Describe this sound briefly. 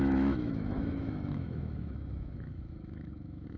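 Honda Tornado 300cc single-cylinder trail bike engine under way off-road, revving up and easing off.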